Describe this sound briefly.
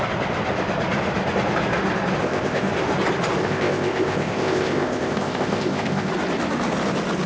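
Steam train passing close by: the locomotive works past.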